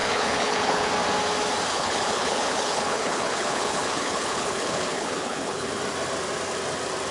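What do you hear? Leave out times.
Kubota ER470 combine harvester's diesel engine running loud and close.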